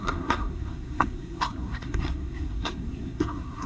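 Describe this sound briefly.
Sea grapes being chewed close to the microphone.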